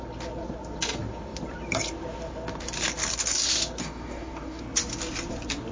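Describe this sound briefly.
Metal fork tines clicking and scraping against aluminium foil as the edges of empanada dough are crimped, with the foil crinkling.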